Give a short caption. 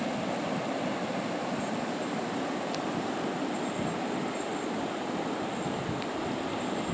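Whitewater rapids of the Yellowstone River rushing over rocks: a steady, unbroken rush of fast water.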